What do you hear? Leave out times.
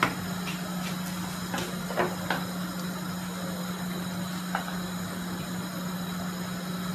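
Cooking utensils knocking against a stainless steel pot while a stew is stirred: a handful of short sharp clicks.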